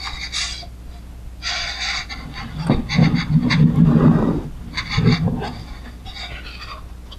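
Large, stiff pages of a big coffee-table art book being handled and turned: paper rustling and sliding in several bursts, the fullest and loudest in the middle.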